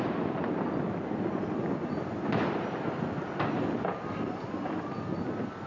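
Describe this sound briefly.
Aerial fireworks shells bursting.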